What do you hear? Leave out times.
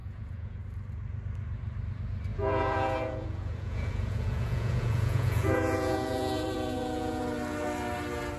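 CSX freight locomotive horn sounding three blasts, a long one, a short one and a longer last one whose pitch drops slightly, over the steady low rumble of the train passing.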